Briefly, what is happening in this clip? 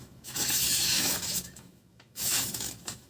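A factory-edged, unsharpened 20 cm slaughter knife slicing through sheets of notebook paper in several separate strokes. The paper rasps and tears rather than parting cleanly, a sign that the edge cuts but is not yet smooth or keen.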